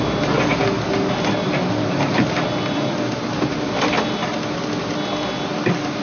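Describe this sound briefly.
SOR NB 12 City bus running steadily as it rolls slowly up to a stop, heard from the driver's cab. A few sharp clicks come through.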